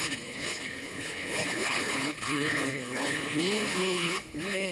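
Dirt bike engines revving as motorcycles ride past, the pitch rising and falling again and again with throttle and gear changes. In the second half the engine note holds level for a second or so at a time.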